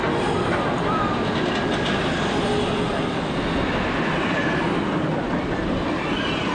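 Roller coaster train being hauled up a chain lift hill: the steady mechanical clatter of the lift chain and train running on the track.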